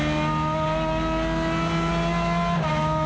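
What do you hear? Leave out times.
Chevrolet STC2000 touring car's engine at racing speed, heard from inside the cockpit.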